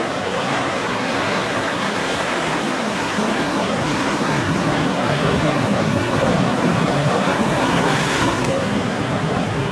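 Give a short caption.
Small ocean surf washing in over a sandy beach.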